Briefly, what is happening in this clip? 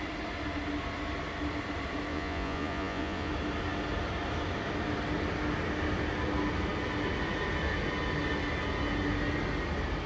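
A distant train on the electrified line, heard as a steady rumble with a steady low hum and faint higher whines.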